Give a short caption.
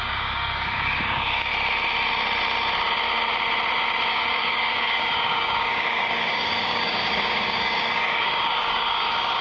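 Radio-controlled model helicopter running on the ground with its rotors spinning.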